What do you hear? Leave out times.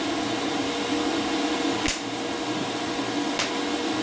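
TIG welder in tack-weld mode at 140 A.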